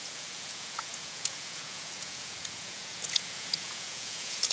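A hand scooping and pressing wet green herb paste in a stone grinding mortar: soft wet squelches with a few small sharp clicks over a steady background hiss.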